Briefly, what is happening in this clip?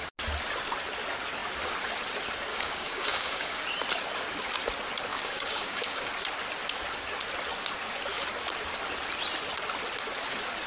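Close-up eating of fried chicken.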